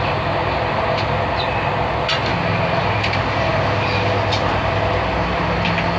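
Steady running noise of a Corail passenger coach on the move, heard from inside, with a low even hum. A few short sharp clicks sound over it, the loudest about a third of the way in.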